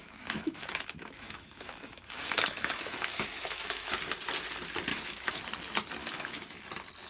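Plastic toy packaging crinkling and crackling as it is handled and opened, busier from about two seconds in, with a sharp crack then.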